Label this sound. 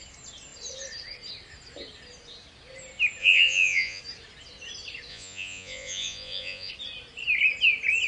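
bird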